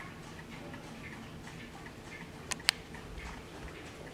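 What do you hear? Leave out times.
Pendulum movement of a freshly serviced Warmink pillar mantel clock ticking steadily and evenly.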